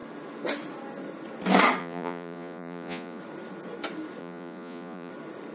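Rotary on/off/reverse switch of an electric meat grinder being turned by hand: a few separate clicks, with one louder, longer scrape about two seconds in. The motor is not yet running.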